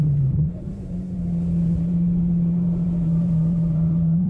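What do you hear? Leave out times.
Supercharged 2007 Honda Civic Si 2.0-litre four-cylinder engine, heard from inside the cabin, revving hard as the car pulls away and accelerates on track.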